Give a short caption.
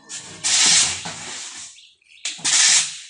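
Shovels scraping and pushing river sand down the steel bed of a tipped tractor trailer.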